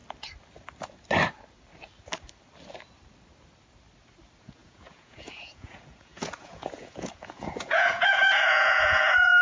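A rooster crows once near the end, a loud drawn-out call lasting about two seconds, with faint scattered rustles and clicks before it.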